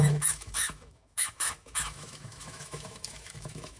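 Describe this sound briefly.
Dry wood-shaving bedding rustling, with a run of sharp clicks and knocks as a black plastic hamster hide is lifted and handled.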